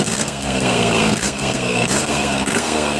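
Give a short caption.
Warm two-stroke motorcycle engine with a Boban C33 exhaust, idling.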